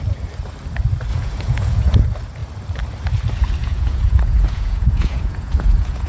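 Footsteps on an asphalt path, a run of short, light knocks, over a steady low rumble.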